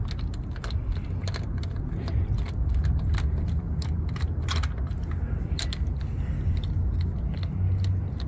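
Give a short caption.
A ratchet and socket on a long extension clicking and tapping in irregular light clicks, with a few sharper ones, as the Jake brake housing bolts on a Detroit Series 60 engine are worked loose and spun out. A low steady hum runs underneath.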